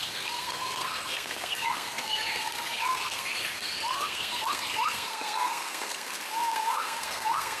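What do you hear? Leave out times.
Wildlife ambience.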